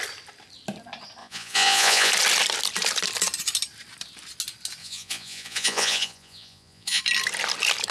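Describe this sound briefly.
Water poured and splashing in a clay basin as crayfish are washed, in several long bursts.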